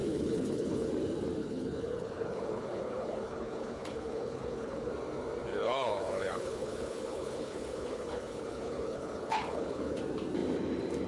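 Wok cooking over a gas burner: a steady roar and sizzle of chilies frying in hot oil, with a few sharp clanks of the steel ladle against the wok. A voice cuts in briefly near the middle and again at the end.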